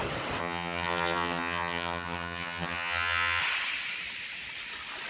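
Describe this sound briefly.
Sea water sloshing and splashing around a person wading and swimming into a calm sea.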